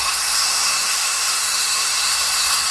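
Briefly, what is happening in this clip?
Electric drill running steadily with a paddle mixer, stirring a two-part floor coating (parts A and B) in a plastic bucket. The motor holds one steady speed throughout.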